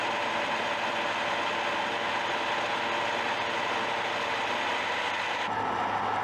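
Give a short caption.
Old milling machine running, its cutter milling a flat surface on a metal barrel clamp: a steady machine hum under a cutting noise.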